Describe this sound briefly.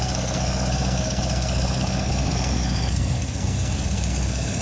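Street traffic: vehicle engines and tyres passing, with a truck among them. The sound changes abruptly a few times, like separate clips joined together.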